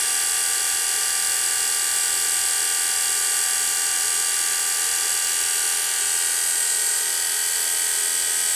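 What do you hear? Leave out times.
Refrigeration vacuum pump running steadily with a constant mechanical whine, evacuating the air conditioner's refrigerant circuit.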